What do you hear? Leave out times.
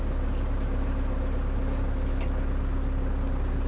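JCB telehandler's diesel engine idling steadily, a loud low drone, with a few faint knocks from wooden crates being handled.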